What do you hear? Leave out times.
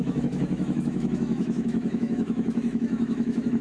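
Kawasaki Ninja 400's parallel-twin engine idling loudly through an SC Project slip-on exhaust, a steady note with an even pulse.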